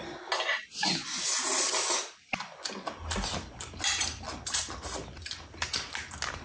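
Eating utensils clicking and tapping against dishes at a meal: a run of quick, irregular sharp clicks from about three seconds in.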